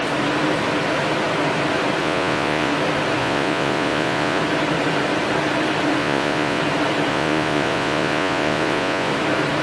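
Steady background hum and hiss with a faint low drone, even throughout.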